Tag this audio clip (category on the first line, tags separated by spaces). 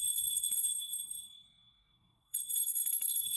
Sound effects > Objects / House appliances
Blue-Snowball bell Blue-brand handbell small metal ring hand